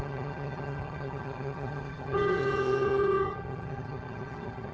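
Train horn sounding one long single-note blast, about a second and a half long, a little over two seconds in, over a steady low hum.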